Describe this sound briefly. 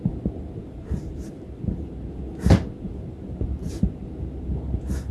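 Fine felt tip of a Sharpie Pen scratching and tapping on paper while drawing short squiggly lines. About five brief, sharper scratches stand out.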